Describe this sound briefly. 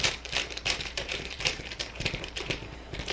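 Small screwdriver tightening the screw terminal of a solderless barrel connector to clamp the stripped wire: a run of irregular small clicks and scrapes.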